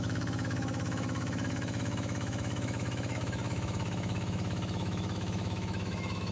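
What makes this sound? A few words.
hand tractor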